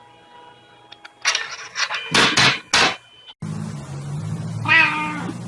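A few sharp, loud noisy bursts about one and a half to three seconds in. A single short cat meow follows near the end over a low steady hum.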